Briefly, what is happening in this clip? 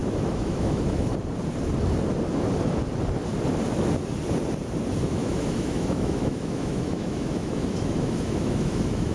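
Wind buffeting the microphone in a loud, steady rumbling rush, with no distinct events.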